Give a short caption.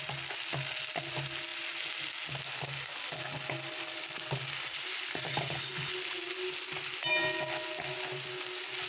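Onions and ground spices sizzling in hot oil in a metal wok while a wooden spatula stirs and scrapes them: the masala being fried.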